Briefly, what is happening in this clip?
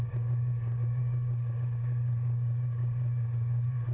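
1966 Ford Mustang's 347 stroker small-block V8 idling loudly and steadily, heard from inside the cabin.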